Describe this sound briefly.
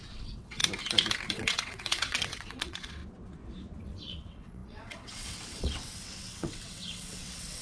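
Aerosol can of tail-light tint spray.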